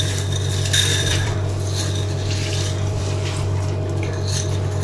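Soaked lentils sliding out of a bowl and pattering softly onto sliced onions in a cooking pot, in a few faint rustling spurts, over a steady low hum.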